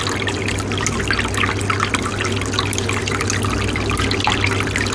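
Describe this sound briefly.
Water trickling and dripping as an aquarium filter returns water to the tank, a dense, continuous patter of small splashes over a steady low hum.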